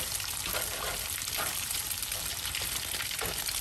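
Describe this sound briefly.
Eggs sizzling in hot cooking oil in a wok, with a steady crackle.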